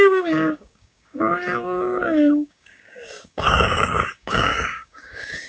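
A person's voice making animal noises for a toy kitten: two drawn-out pitched calls, the second held level and then dropping, followed by two short rasping, breathy sounds.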